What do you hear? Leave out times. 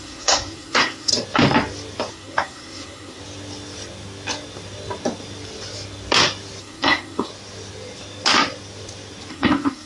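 Irregular sharp taps and knocks of hands, an oiling brush and a metal rolling pin on a stone countertop as dough is pressed flat and rolled out, a few knocks much louder than the rest, over a faint steady hum.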